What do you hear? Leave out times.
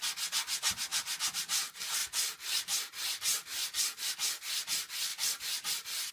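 Hand sanding of wood with sandpaper wrapped on a block: rapid back-and-forth strokes in long runs.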